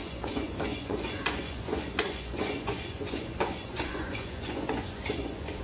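Coriander seeds dry-roasting in a stainless steel pan, popping with irregular sharp clicks, about two or three a second, as a wooden spatula stirs them. The popping is the sign that the seeds are roasted and fragrant.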